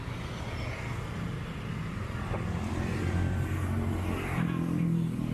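Road traffic close by: motor vehicle engines running, one speeding up about three-quarters of the way through.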